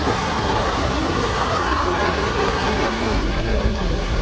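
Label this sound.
car in floodwater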